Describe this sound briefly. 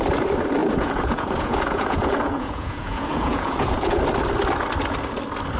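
Mountain bike rolling down a dirt flow trail: knobby tyres running over the ground and the bike rattling and knocking over bumps, with a low rumble underneath. The loudness swells and drops repeatedly.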